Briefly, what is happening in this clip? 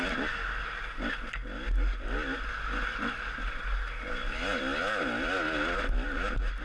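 Husaberg TE 300 single-cylinder two-stroke enduro engine revving up and down continuously as the bike is ridden over rough dirt trail, with heavy wind rumble on the helmet camera.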